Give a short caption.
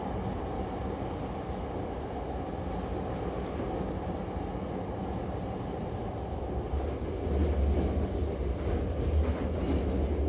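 Running noise of a Hankyu 7000-series electric commuter train heard inside the passenger car: a steady rumble of wheels on rail.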